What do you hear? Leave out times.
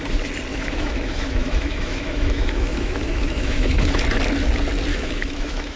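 Riding noise from a mountain bike on a dry dirt singletrack: wind rumbling over the microphone, with tyres crunching on the dirt and many small knocks and rattles from the bike.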